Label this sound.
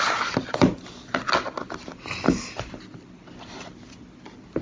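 slime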